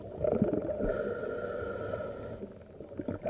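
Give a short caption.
Scuba diver breathing through a regulator underwater: four long, bubbling exhalations alternate with shorter hissing inhalations.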